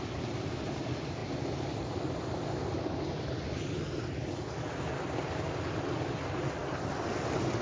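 Steady rushing of water gushing from a tubewell's outlet pipe into a brick tank.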